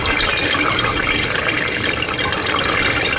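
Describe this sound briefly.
Water trickling and splashing steadily from a small solar fountain jet on a soda-bottle birdbath.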